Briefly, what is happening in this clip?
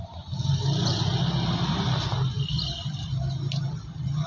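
Birds chirping in short high calls.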